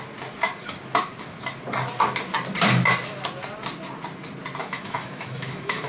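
A utensil clinking against a stainless steel bowl as eggs are beaten, in irregular strokes that grow sparser, with one louder knock about two and a half seconds in.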